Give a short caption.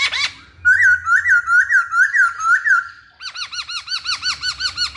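Black-throated laughingthrush singing loudly in bursts of varied whistled phrases and fast runs of repeated notes, with short pauses between bursts.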